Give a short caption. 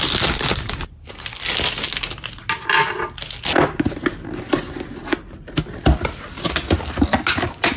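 Clear plastic wrapping crinkling and being torn while new silicone kitchen utensils are unpacked, with light clicks and knocks as the utensils are handled. The rustling comes in irregular spells.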